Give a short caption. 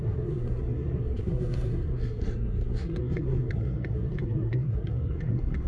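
Fiat Panda heard from inside the cabin while driving: steady engine and road rumble.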